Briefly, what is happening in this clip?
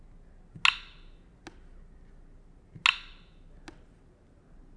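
Clicks of code blocks snapping into place in the OzoBlockly editor as light-effect blocks are dropped between movement blocks.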